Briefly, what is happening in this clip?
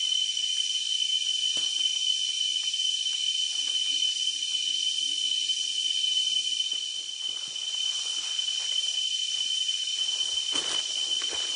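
Insects droning in one unbroken, steady high-pitched tone.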